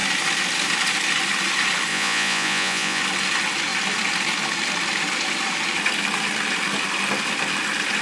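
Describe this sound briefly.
Cuisinart food processor.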